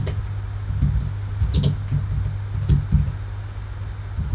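Computer keyboard keystrokes as code is typed: a run of light, irregular key clicks with short pauses between them. A steady low hum sits underneath.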